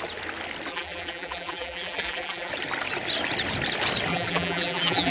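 Many small birds chirping in short rising-and-falling notes, sparse at first and growing denser and louder through the second half, over a faint hiss of flowing water.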